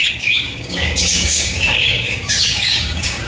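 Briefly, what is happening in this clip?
Budgerigar chicks squawking almost without pause, raspy and scratchy.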